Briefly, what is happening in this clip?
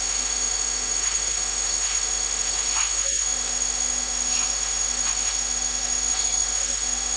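Steady electrical mains hum with a thin high whine, no other sound of note.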